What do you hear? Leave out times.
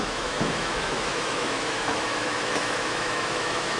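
Canister vacuum cleaner running with a steady whoosh of suction and motor hum, while its hose is dragged along.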